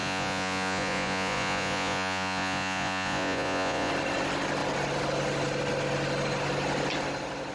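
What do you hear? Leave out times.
Sliding table panel saw running steadily, its motor and spinning blade giving a constant hum.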